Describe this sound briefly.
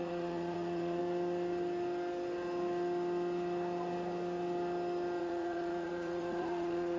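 Hydraulic press's power unit running with a steady, even hum made of several held tones.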